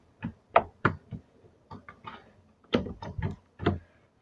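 Pink butter slime being pressed and poked with the fingers, making a run of short sticky clicks and pops, a few a second, with quiet gaps between the groups.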